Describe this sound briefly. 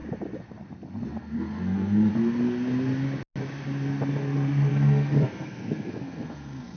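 Stock Jeep engine revving up and down repeatedly as it churns through a mud hole on street tyres, with the wheels spinning and throwing mud and water.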